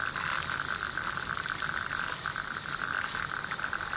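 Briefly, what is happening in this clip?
Steady running noise of a bicycle on the move: a continuous whir with a fine, rapid rattle.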